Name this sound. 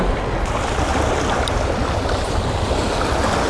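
waves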